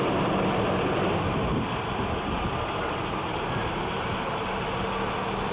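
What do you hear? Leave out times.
A semi-truck's diesel engine runs at a slow crawl as it passes close by.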